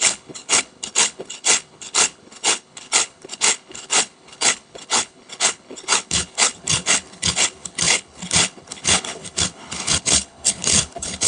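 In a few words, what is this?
fish scaling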